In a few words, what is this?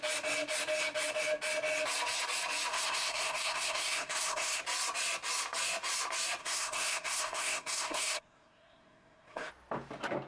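sandpaper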